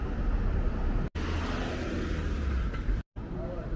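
City street ambience: steady traffic noise with a low rumble. It drops out completely twice, very briefly, at edit cuts, about a second in and near the end.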